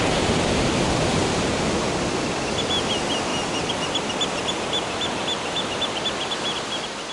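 Steady rushing outdoor ambience, with a small bird chirping a quick run of short high notes from about three seconds in.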